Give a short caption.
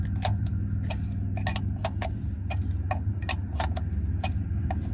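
Open-end wrench clinking against a brass air-line fitting as the fitting is threaded and tightened onto a truck transmission's splitter valve: many short, sharp, irregular metallic clicks over a steady low hum.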